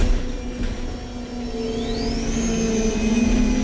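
Articulated MAN Lion's City G CNG city bus heard on board: a steady engine and Voith gearbox hum over a low rumble, with a high whine that rises about two seconds in and then holds.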